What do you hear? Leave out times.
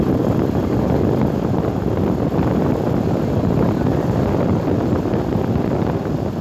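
Wind buffeting the microphone of a phone held by the side mirror of a moving vehicle, with road noise underneath.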